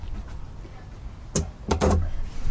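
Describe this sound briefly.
Dolphinfish skin tearing away from the flesh as it is pulled off with multi-grips, in two short rasps.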